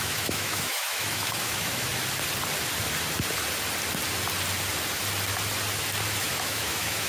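Steady rain falling, with scattered louder drops ticking close by.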